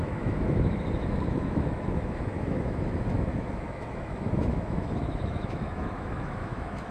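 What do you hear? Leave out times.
Eurofighter Typhoon's twin jet engines running at taxi power, heard from far off as a low, steady rumble, mixed with gusts of wind on the microphone.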